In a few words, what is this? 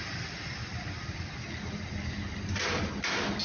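metal knock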